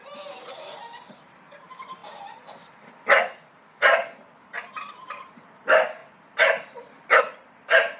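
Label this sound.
dog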